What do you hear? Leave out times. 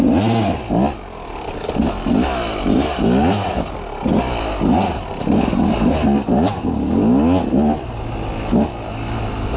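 KTM 250 EXC enduro motorcycle engine revving in short, uneven throttle bursts at slow trail pace.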